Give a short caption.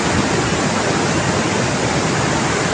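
Steady, even rushing noise outdoors.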